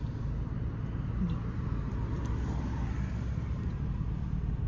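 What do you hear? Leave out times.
Car interior noise while driving: a steady low rumble of engine and tyres on the road, heard from inside the cabin.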